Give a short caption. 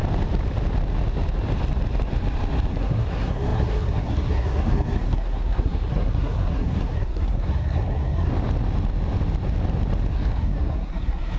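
Kawasaki Ninja 650's parallel-twin engine running at road speed, under a steady low rumble of wind on the microphone.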